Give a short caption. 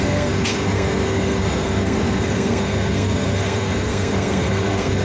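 Steady hum of a supermarket's refrigeration and ventilation machinery, with a constant low tone running under it.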